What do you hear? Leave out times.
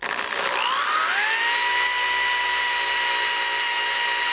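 DeWalt random orbital sander with a fine-grit disc sanding the polished steel head of a hatchet: a steady motor whine.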